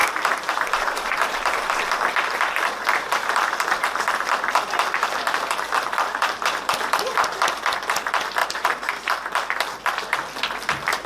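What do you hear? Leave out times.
Audience applauding.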